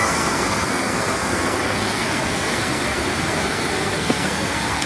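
Steady, even rushing noise of outdoor ambience, with one faint click about four seconds in.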